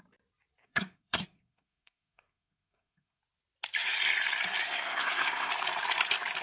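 An egg knocked twice against the rim of a steel pan to crack it. About three and a half seconds in, the egg sizzles loudly as it fries in the hot pan, then the sizzle cuts off suddenly and a steady beep starts.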